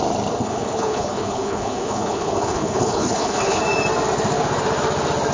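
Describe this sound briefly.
Mini bike's small engine running and revving as it rides around.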